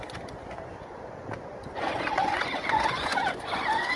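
Power Wheels ride-on toy ATV driving on concrete: its plastic wheels rattle and scrape at first, and from about one and a half seconds in its electric drive motors and gearbox whine, the pitch wavering up and down as the speed changes.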